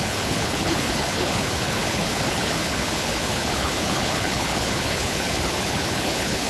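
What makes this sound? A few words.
waterfall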